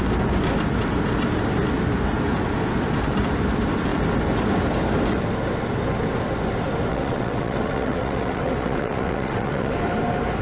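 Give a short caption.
Inside a Taoyuan Airport MRT train car under way: the steady rumble and hiss of the train running on its track.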